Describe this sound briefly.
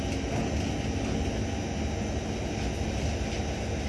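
Steady low drone of ship's machinery, with a steady hum.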